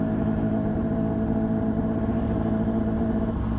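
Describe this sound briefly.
A vehicle engine running hard at speed.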